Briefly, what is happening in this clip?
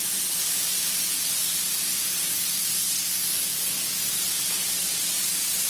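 Compressed-air paint spray gun hissing as it sprays black paint onto a truck grille. A short burst comes first.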